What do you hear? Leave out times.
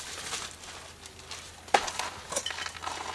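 Hands handling gardening materials.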